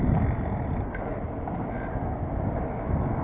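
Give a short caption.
BMX bike rolling along a concrete path, its tyre noise under wind buffeting the microphone.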